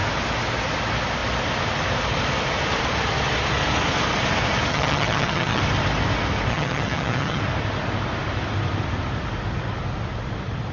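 Steady rumble of idling diesel semi-truck engines and traffic standing still in gridlock, with a broad hiss over it, easing off somewhat in the last few seconds.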